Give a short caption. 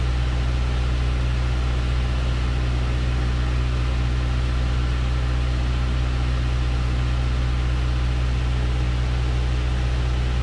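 Light aircraft's engine and propeller droning steadily at a constant power setting, heard inside the cockpit.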